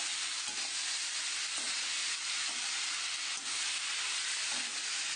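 Sem (flat bean) sabzi with fresh tomatoes and dill sizzling steadily in hot oil in a metal kadhai while it is stir-fried, with a slotted spatula scraping through it about once a second.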